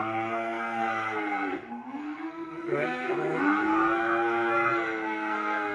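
A calf mooing twice, loudly, in two long drawn-out calls. The first lasts about two seconds and the second about three, and each bends down in pitch as it ends.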